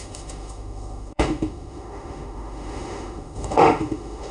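Chef's knife knocking on a plastic cutting board while cutting garlic cloves: a sharp knock about one and a half seconds in, a louder one near four seconds, then quick chopping strokes at the end.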